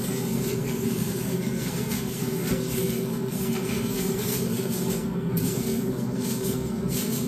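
A steady low machine hum with faint steady tones and no clear change throughout.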